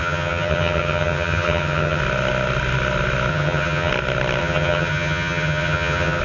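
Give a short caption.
Biplane's piston engine and propeller running steadily in flight, heard from a camera on the wing with wind rushing over the microphone.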